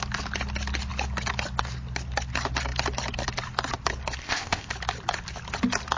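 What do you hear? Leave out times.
A fork beating eggs in a plastic container.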